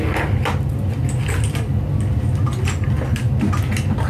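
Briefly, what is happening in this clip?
Scattered clicks, rattles and light knocks of plastic parts and wiring being handled and moved about.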